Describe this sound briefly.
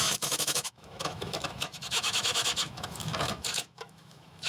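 Cordless drill driving self-tapping sheet-metal screws through a 3D-printed plastic hinge bracket into a metal door frame.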